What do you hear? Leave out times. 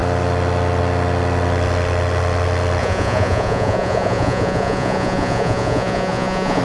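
Paramotor engine and propeller running steadily at cruise throttle in flight, one even pitch that doesn't change.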